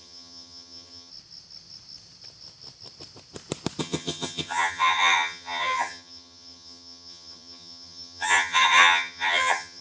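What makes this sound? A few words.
junglefowl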